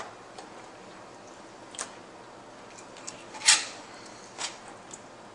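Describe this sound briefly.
Knife cutting raw deer heart on a plastic cutting board: a few faint, scattered clicks and taps of the blade on the board.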